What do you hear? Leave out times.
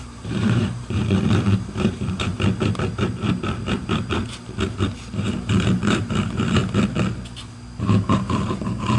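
A high-speed rotary handpiece with a small cutting bit cutting into a briar pipe bowl to carve a rusticated texture, the bit's contact with the wood coming in rapid, uneven bursts of rasping.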